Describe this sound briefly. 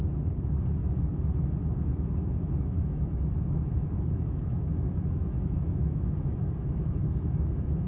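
Airbus A350-900 cabin noise during takeoff: its Rolls-Royce Trent XWB engines at takeoff power and the rushing air give a loud, steady low rumble.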